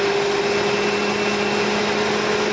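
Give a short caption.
Ninja countertop blender running steadily, puréeing a thick tomato, onion and chipotle mixture with V8 juice.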